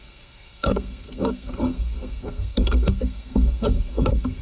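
Irregular metal clanks and knocks from a lathe tool holder being seated on the tool post and tightened with a wrench, starting about half a second in, with low thumps mixed in.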